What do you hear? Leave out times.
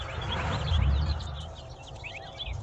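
Small birds chirping over and over in the background.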